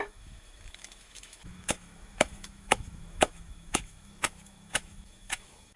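Curry spices being pounded with a pestle in a mortar: sharp, regular strikes about two a second.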